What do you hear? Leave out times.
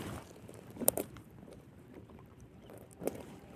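Rustling and crinkling of a plastic sheet and a nylon gill net as hands work a rohu fish free of the mesh, coming in several swells with a few sharp clicks between.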